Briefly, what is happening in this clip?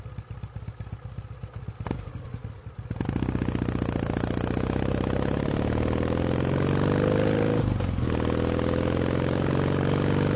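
Kawasaki W1 Special's OHV vertical-twin engine running quietly at idle.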